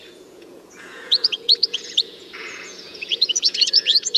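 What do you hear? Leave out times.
Small songbirds chirping and twittering.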